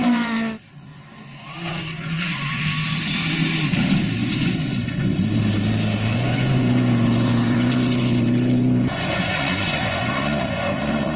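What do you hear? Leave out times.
Rally car engines at full throttle in several short clips with abrupt cuts between them. The pitch climbs through the gears and drops on gear changes and braking, over the noise of tyres on loose gravel.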